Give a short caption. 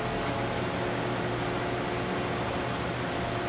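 Steady hum and fan whir of a powered-up Haas VF-2 CNC vertical machining center, with a couple of faint clicks.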